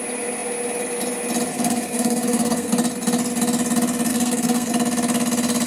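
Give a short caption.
Wood lathe running with a sycamore blank spinning, its motor giving a steady hum.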